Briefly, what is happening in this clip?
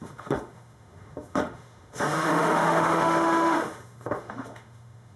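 Handheld stick blender running in two short bursts to mix colourant into soap batter in a plastic cup.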